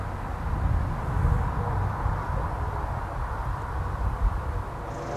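Outdoor background noise: a steady, uneven low rumble with a light hiss above it and no distinct events.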